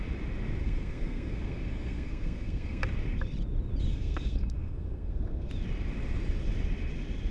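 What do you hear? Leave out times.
Airflow of a paraglider in flight buffeting an action camera's microphone: a steady, loud low rushing.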